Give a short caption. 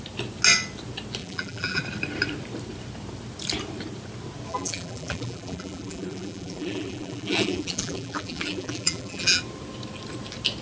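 Close-up chewing and mouth sounds of someone eating fried chicken chunks and rice, with scattered sharp clicks of a metal fork against a plate.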